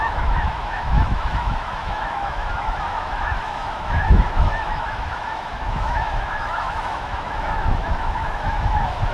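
A huge flock of geese, mostly snow geese, calling all at once in a dense, continuous din of overlapping honks and yelps. A few low rumbles come through underneath, the strongest about halfway through.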